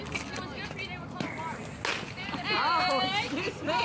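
A single sharp crack of a softball pitch meeting bat or glove at home plate about halfway through. High-pitched shouts from players or spectators follow.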